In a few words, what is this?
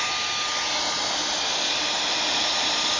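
hair dryer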